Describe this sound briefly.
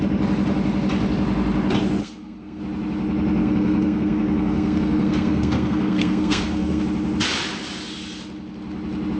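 Compressed-air machinery in a plastic bottle blowing plant running with a steady mechanical hum.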